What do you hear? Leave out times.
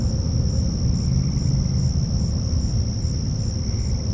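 Chorus of night insects such as crickets: a steady high-pitched trill.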